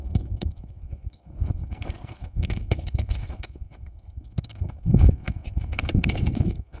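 Several sharp knocks and cracks, the loudest about two and a half and four and a half seconds in, as dead lower branches are struck off a spruce trunk with a hand tool, with crunching and shuffling of snowshoes in snow and brush between the strikes.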